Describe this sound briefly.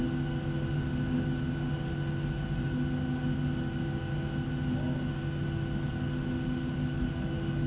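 Steady cabin hum of a Boeing 737-700 standing at the gate before pushback, the sound of the aircraft's systems and air running. It is made of several fixed tones over a low rumble.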